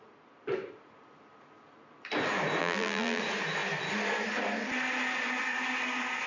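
A few short knocks as the blender jar and lid are handled, then a high-speed countertop blender switches on about two seconds in and runs steadily at full speed, puréeing corn kernels in water into corn milk. Its pitch steps up slightly about halfway through.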